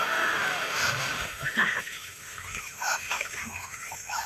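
Water poured from a bucket gushing into a muddy trench, stopping about one and a half seconds in. Over the start of the pour there is one long call that rises and then falls in pitch, followed by scattered light splashes.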